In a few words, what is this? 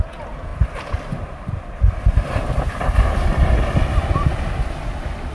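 wind and river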